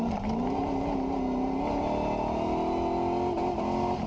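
A Land Rover's 4.6-litre V8 engine under hard acceleration. Its pitch dips briefly at the start, climbs steadily, then falls away sharply about four seconds in.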